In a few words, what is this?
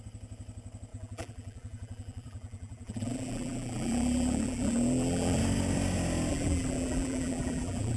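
ATV engine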